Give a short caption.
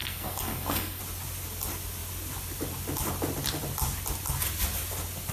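Pen writing on paper: faint, irregular scratches and light ticks of the pen tip as words are written, over a low steady hum.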